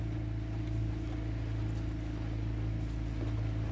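Motorboat engine running steadily at low speed, a constant low drone.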